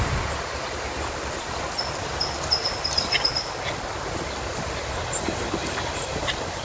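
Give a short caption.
Insects chirping.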